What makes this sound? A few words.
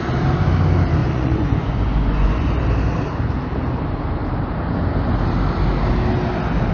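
bus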